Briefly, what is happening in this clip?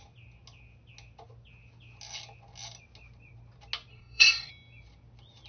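Ratcheting wrench clicking in short spells as it turns the bolts on the axle-end flange of a 1955 Chevy rear axle housing.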